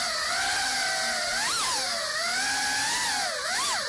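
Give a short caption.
GEPRC CineLog 35 cinewhoop FPV drone's brushless motors and ducted propellers whining, the pitch swinging rapidly up and down with the throttle.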